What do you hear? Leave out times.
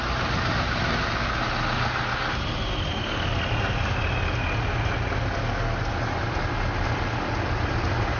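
Scania 164 580 V8 diesel truck engine running with a deep, steady rumble, the truck pulled out of the hall onto the yard.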